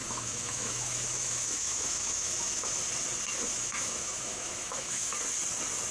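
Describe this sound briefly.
Wooden spatula stirring sausage and cream in an aluminium wok.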